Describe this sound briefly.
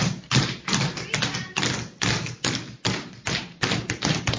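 Tap shoes striking a wooden floor in a quick, uneven run of taps and heavier thuds.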